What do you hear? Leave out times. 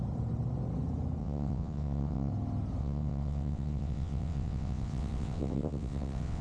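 Harley-Davidson motorcycle's V-twin engine running steadily while riding on a rain-wet road.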